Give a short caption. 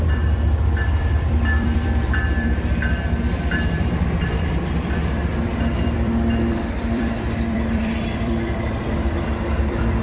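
A lashup of Union Pacific diesel-electric locomotives passing close by, engines running with a deep steady rumble over the sound of wheels on the rails.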